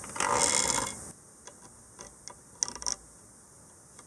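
Tweezer tips sliding lightly over the fine legs of a surface-mount ATI graphics chip: a scraping rasp about a second long, then scattered light ticks, loudest about three seconds in. It is an ear test for broken solder joints: soldered legs sound dull, and legs that have lost contact with their pads give a higher-pitched tick.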